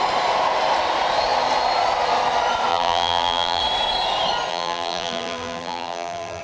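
A large congregation cheering and shouting, loud and steady at first, then dying away over the last three seconds.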